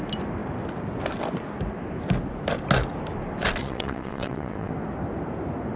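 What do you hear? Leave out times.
Steady rush of wind and sea water on a sit-on-top fishing kayak.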